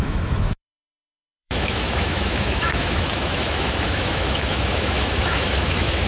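Steady rain falling on a reservoir's surface and sandy shore, an even hiss, with one sharp tick about two and a half seconds in. The sound drops out to silence for about a second near the start.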